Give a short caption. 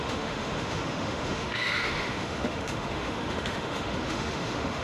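A steady, even rushing noise.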